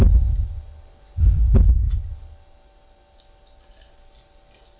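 Two loud, deep heartbeat thumps about a second and a half apart, each a doubled beat, dying away after each; a faint steady tone lingers after them.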